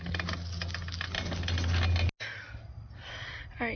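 Bicycle being ridden: rapid irregular clicking over a strong low rumble of wind on the microphone, cut off abruptly about two seconds in and followed by quieter outdoor noise.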